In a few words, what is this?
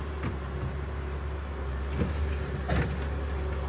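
track loader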